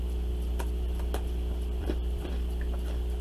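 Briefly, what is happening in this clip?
A handful of sharp, spaced-out crunches as a thick, hard rice cracker is bitten and chewed, over a steady low hum.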